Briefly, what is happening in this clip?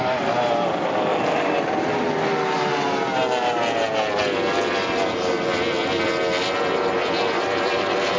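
Formula 2 race boats' outboard engines running flat out on a racecourse.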